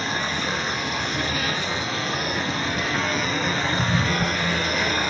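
450-size 3D radio-controlled helicopter flying low, its electric motor and rotor blades making a steady whir.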